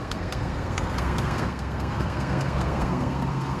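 Knife blade chopping repeatedly into a green papaya held in the hand to shred it, sharp irregular clicks a few times a second. Beneath them runs the steady low hum of a nearby vehicle engine, which swells through the middle.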